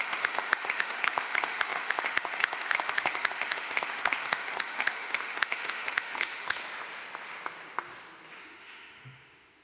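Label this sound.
applause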